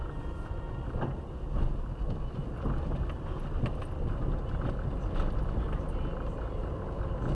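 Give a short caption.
A car driving slowly over a rough, potholed road, heard from inside the cabin: a steady low rumble of engine and tyres with scattered knocks and rattles as the suspension and body take the bumps. A faint steady high whine runs underneath.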